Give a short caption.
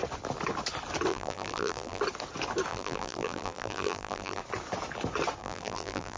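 Horse hooves clip-clopping on a dirt track, heard from the saddle of the ridden horse: a quick, uneven run of hoofbeats.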